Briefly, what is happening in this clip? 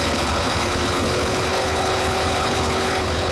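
Demolition derby car's V8 engine (a 1992 Cadillac Brougham hearse) running loud through short open exhaust stacks.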